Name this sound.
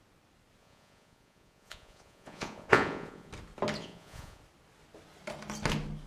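knocking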